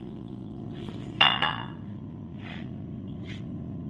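A sharp clink of a container being knocked, about one and a half seconds in, followed by two fainter knocks, over a steady low hum.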